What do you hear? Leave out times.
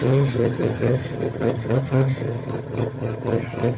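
Yamaha snowmobile engine revving hard close by.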